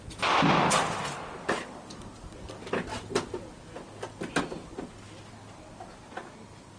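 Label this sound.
pistol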